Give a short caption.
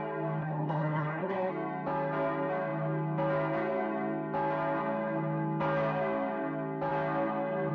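Cast-steel church bells by the Bochumer Verein swinging and ringing together in a full peal, heard loud and close from inside the belfry.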